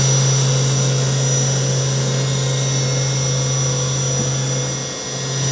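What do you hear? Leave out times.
Doosan MV-3016L vertical machining center's spindle running at speed with a steady whine.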